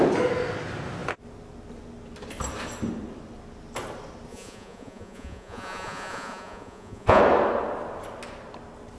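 Doors banging shut: a slam just after the start, a few light knocks and clicks, then a heavy slam about three-quarters of the way through that rings on for over a second.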